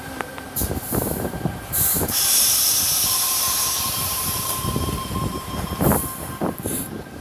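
Tangara double-deck electric train running slowly in along the platform as it arrives: low rumble with irregular wheel knocks, a high hiss from about one and a half seconds in, and a steady high squeal through the middle as it slows.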